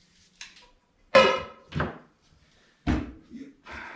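Things being cleared off a workbench and set down: a ringing metallic clank about a second in, a heavy thump about two and a half seconds in, and smaller knocks and rustling between them.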